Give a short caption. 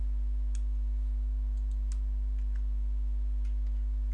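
Steady low electrical hum, with a few scattered computer keyboard keystrokes and clicks over it.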